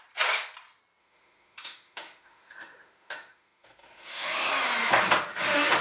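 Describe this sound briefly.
Cordless drill at the underside of a handrail's wall bracket, screwing the bracket to the wooden rail. It runs in a few short trigger bursts.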